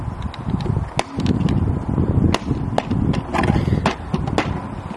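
Irregular sharp plastic clicks and knocks from a toy washing machine being handled and turned over in the hands, over a low rumble of wind on the microphone.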